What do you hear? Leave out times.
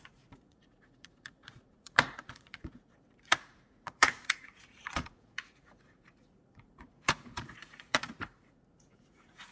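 Plastic snap-clips of a Lenovo ThinkPad E570's top case popping loose as the shell is pried apart with a guitar pick: irregular sharp clicks and snaps.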